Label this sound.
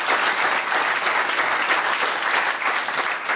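audience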